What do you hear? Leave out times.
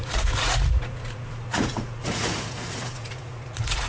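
Hands tearing open and handling a sealed box of Bowman Draft baseball cards, with crinkling and tearing wrapper, cardboard flaps and card packs, and scattered sharp clicks and taps.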